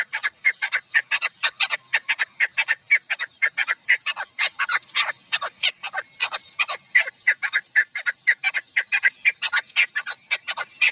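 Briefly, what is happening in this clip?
Female chukar partridge calling.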